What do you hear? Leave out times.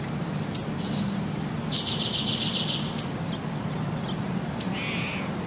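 Looped birdsong ambience.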